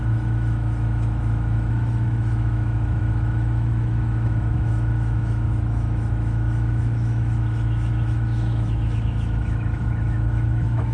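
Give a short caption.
A small engine running at a constant speed, an unchanging steady hum, with a few faint bird chirps over it.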